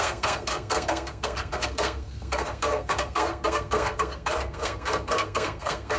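Rapid light clicking, several ticks a second, as a set screw is wound down by hand through the cooktop's sheet-metal body.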